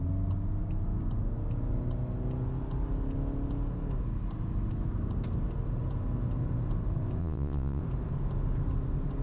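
In-cabin sound of a Volkswagen Golf 8's 2.0 TDI four-cylinder diesel under hard acceleration from about 64 to 136 km/h. The engine note rises in repeated climbs through the gears over heavy road and tyre rumble.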